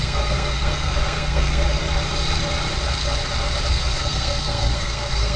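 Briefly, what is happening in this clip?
A motorcycle engine running steadily while riding in city traffic, with wind and road noise, heard from the rider's seat.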